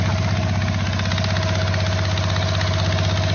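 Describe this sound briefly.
Motor of a small wooden river boat running steadily under way: a constant low hum with a rapid, even pulse.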